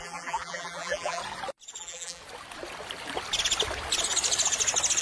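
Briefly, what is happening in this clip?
Water rushing over a weir, a steady hiss of falling water.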